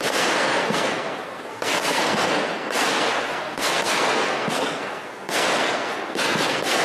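Fireworks cake display firing aerial shots: about six sharp bangs, roughly one a second, each trailing off into a long crackling sizzle from crackling star effects.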